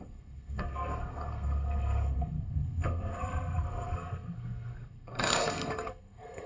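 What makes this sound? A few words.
retainer nut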